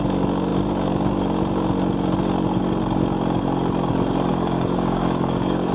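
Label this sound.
aircraft engine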